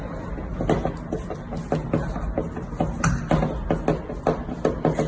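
A hand screwdriver turning a screw into an aluminium frame profile: a run of small, irregular clicks and ticks of metal on metal, starting about half a second in.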